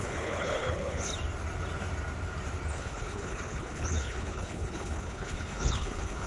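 Outdoor ambience: a steady low rumble, with a bird's short high call that sweeps downward, four times at intervals of a second or two. A single thump comes near the end.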